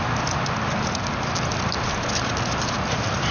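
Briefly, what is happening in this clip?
Dogs running and playing on grass strewn with dry leaves: a light patter of paws with scattered faint clicks, over a steady outdoor hiss.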